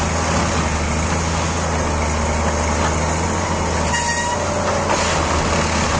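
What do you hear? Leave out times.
Plasser & Theurer Unimat track tamping machine at work: steady engine and machinery noise.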